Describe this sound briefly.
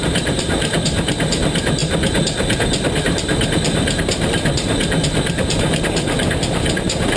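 Pannier tank steam locomotive running along the line, heard from the front of the engine: a steady rumble of the locomotive and its wheels on the rails.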